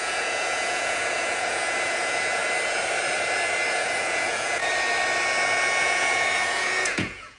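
Craft heat tool (embossing heat gun) blowing steadily with a thin fan whine, drying water-based distress ink on paper. It is switched off with a click near the end and quickly spins down.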